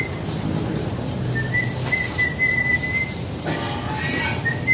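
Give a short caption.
A steady high-pitched insect chorus.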